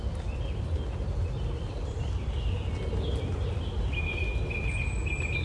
Birds and rain
Rain and birds, aren’t you a spoilt lot.
Birds, field-recording, nature, rain, weather